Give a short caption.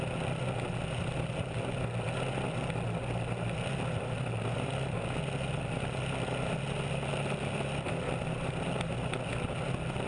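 Wooden racing hydroplane running at speed, its engine a steady, unbroken note under the rush of spray and wind across the open deck.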